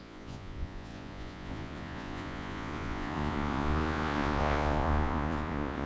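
A car passing on the adjacent road: engine and tyre noise swells to a peak about four and a half seconds in, then fades.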